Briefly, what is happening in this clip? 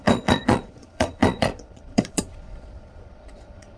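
Small hammer tapping a thin metal tool to drive a replacement Hall sensor into its tight slot in an ebike hub motor stator.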